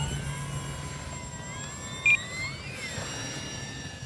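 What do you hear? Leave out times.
Electric motor and propeller of a Flyzone Calypso RC sailplane whining under power as it flies by, the pitch rising and falling, over low wind rumble on the microphone.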